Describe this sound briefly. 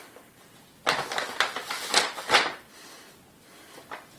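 German Shepherd gnawing and licking a large raw soup bone, with wet crunching and scraping of teeth on bone and meat, and the brown paper beneath it crinkling. It comes in bursts with short pauses.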